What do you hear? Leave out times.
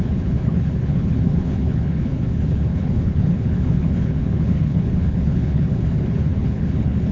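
Air conditioner running with a steady, unchanging low rumble.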